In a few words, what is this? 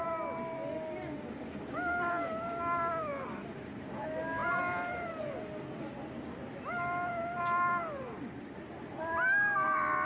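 cat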